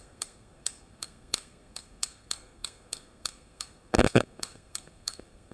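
Light metallic taps on a crocodile-clip pickup made with a thin metal tool, about three a second, with a louder double knock about three and a half seconds in.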